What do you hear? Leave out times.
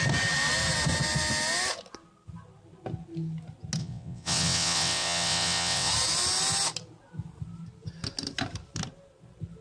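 Milwaukee cordless drill/driver backing out a boat speaker's mounting screws: a short blip.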